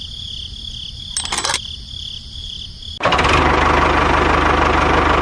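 A brief rattle of sharp clicks about a second in. About halfway through, a steady mechanical running sound like a small motor starts suddenly and keeps going, over a constant high chirping of crickets.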